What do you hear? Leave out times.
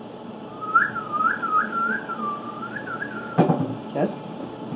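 A woman whistling through her lips in imitation of birdsong.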